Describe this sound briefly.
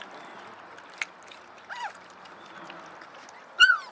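Vizsla puppies eating mush from metal pans: a steady wet lapping with scattered short whimpers and squeaks.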